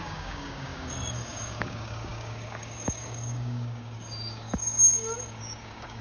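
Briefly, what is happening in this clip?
Diesel engine of a 2011 Republic Services rear-loading garbage truck driving past and pulling up to the curb.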